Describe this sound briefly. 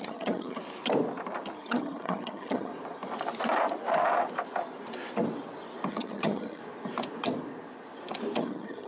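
A 25-ton hand-pumped hydraulic crimping tool being worked slowly as it presses a metal fitting onto steel wire rope. Its pump handle and mechanism make many short, irregular clicks and knocks.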